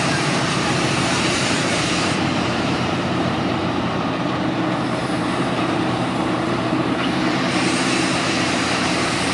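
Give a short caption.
The fishing vessel Northwestern's diesel engine running steadily as the boat moves past at slow speed: a steady low hum.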